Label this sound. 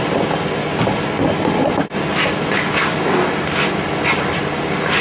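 ticks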